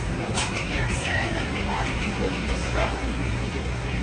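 Steady low hum of commercial kitchen ventilation, with faint voices in the background and a couple of light clicks about half a second and a second in.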